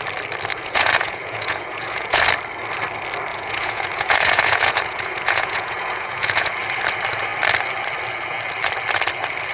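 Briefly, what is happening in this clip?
Road bicycle descending fast on asphalt, heard from a camera riding on the bike.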